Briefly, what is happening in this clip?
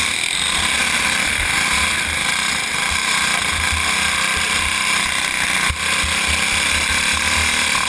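Racing go-kart engine heard close up from the driver's seat, running hard around the track. It stays loud throughout, with its pitch rising and falling repeatedly as the kart goes through the laps.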